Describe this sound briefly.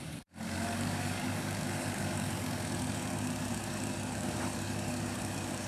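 Massey Ferguson 240 tractor's three-cylinder diesel engine running hard at steady revs, hauling a heavily loaded log trolley.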